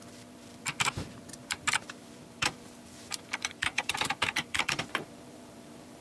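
Typing on a computer keyboard: a few scattered keystrokes at first, then a quicker run of keys from about three to five seconds in.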